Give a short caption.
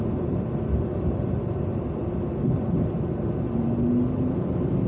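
KiHa 120 diesel railcar running along the line: its diesel engine drones over the rumble of the wheels on the rails.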